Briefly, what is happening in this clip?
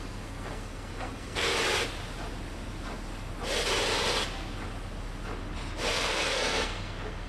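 Baldwin steam locomotive blowing steam from its cylinder drain cocks in loud hisses.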